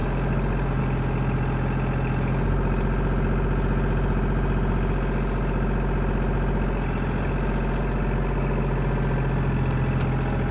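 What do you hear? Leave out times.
Tractor engine running at a steady speed, with no revving or change in pitch.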